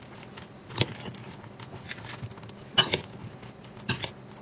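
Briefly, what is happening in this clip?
Salad being tossed in a glass bowl with a metal serving utensil: irregular clinks and taps of metal on glass.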